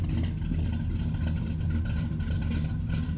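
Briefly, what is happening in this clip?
Modified 327 small-block V8 with coated headers running and pulling the car away.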